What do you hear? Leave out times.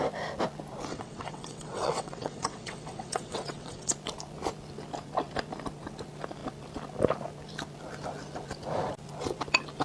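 Close-miked eating of mala xiang guo: biting and chewing the spicy stir-fried greens and other pieces, with wet mouth smacks and short sharp clicks throughout. A steady low hum runs underneath.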